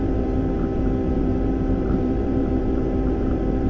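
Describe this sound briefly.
A steady electrical hum made of several held tones.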